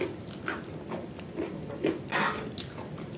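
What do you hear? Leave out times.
Close-up eating of black chickpea chaat: chewing and mouth sounds, with several sharp clicks as a metal spoon scoops from the plate and goes to the mouth.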